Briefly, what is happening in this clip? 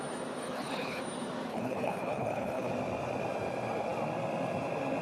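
Radio-controlled model truck running with its engine noise, over the steady din of a crowded exhibition hall.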